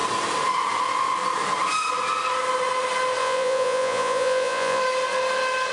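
Alligator HD620 SAF heavy-duty horizontal bandsaw cutting through a structural steel beam with its 41 mm blade: a steady whine of several held tones over a hiss. A lower tone joins about one and a half seconds in.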